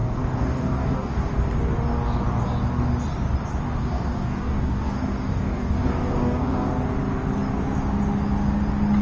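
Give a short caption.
Outdoor ambience dominated by a steady low engine-like hum whose pitch drifts slowly up and down, with faint insect and bird chirps above it.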